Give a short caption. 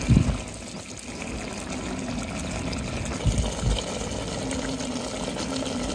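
Crab and tomato stew simmering and bubbling in an aluminium pot, a steady liquid bubbling.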